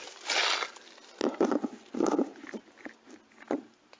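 Dry leaves and brush crunching in a handful of short, irregular bursts, loudest about one and a half seconds in, then thinning out to near quiet at the end.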